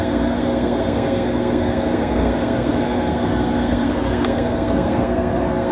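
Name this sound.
machine hum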